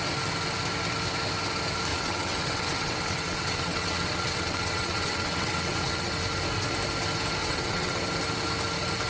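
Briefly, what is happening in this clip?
A belt-driven wood lathe running steadily, with a constant hum and faint whine, spinning a turned wooden bed leg while it is polished.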